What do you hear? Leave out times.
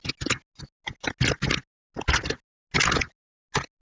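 Typing on a computer keyboard: faint, irregular runs of key clicks with short pauses between them.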